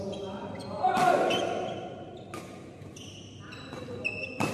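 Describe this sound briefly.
Badminton rackets striking a shuttlecock in a fast doubles rally: sharp cracks at irregular intervals, echoing in a large hall, with shouting voices at times.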